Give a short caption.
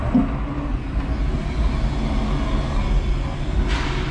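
Electric forklift driving with a load on its forks: the drive motor whines.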